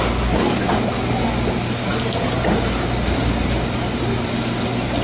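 Tap water running steadily into a plastic basin of water, with a few light knocks on the cutting board.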